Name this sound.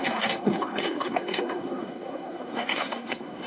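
clicks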